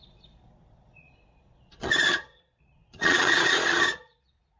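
36V electric scooter motor driving the reel mower's blades through a chain, run in two short bursts on the thumb throttle: a brief one about two seconds in and a longer one of about a second just after, each a steady whirring whine that starts and stops abruptly.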